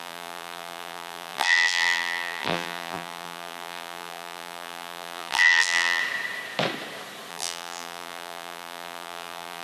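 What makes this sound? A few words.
baseball bat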